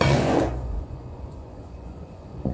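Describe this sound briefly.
Handling sounds of thick cake batter being scooped out of a ceramic mixing bowl with a silicone spatula.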